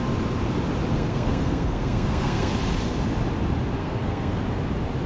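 Stormy sea surf: heavy waves breaking and washing against the shore, with a louder surge about halfway through, and wind buffeting the microphone.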